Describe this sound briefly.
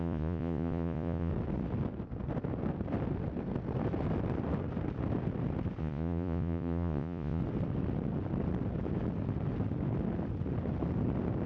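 Loud, steady wind buffeting a helmet camera's microphone on a motorcycle at highway speed, with the bike's engine and tyre noise underneath.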